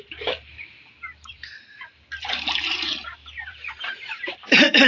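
A flock of 32-day-old broiler chickens clucking and moving about, with one loud call near the end.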